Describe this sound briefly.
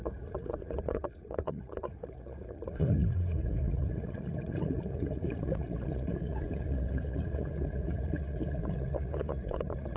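Scuba diver's regulator breathing heard underwater.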